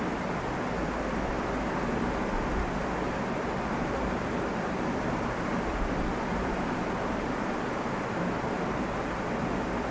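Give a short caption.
Steady low hiss of background noise with no distinct events.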